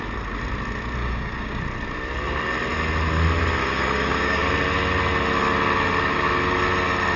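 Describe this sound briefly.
Paramotor engine running in flight, its pitch rising and falling again and again as the throttle is opened and eased off, over a steady rush of air.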